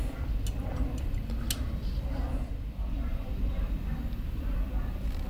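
A few light clicks and taps of small grinder parts being handled and fitted, the sharpest about one and a half seconds in, over a low steady hum.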